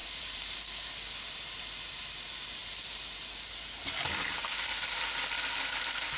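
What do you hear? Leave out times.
Crushed garlic and diced chicken breast sizzling in melted butter in a pot, with occasional knocks and scrapes of stirring.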